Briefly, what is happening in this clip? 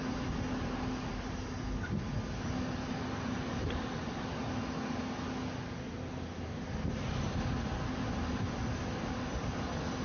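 Steady drone of aircraft-apron machinery with a constant low hum running through it, with no sudden events.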